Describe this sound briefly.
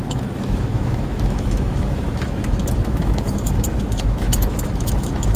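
Car engine and road noise heard from inside the cabin of a moving Ford.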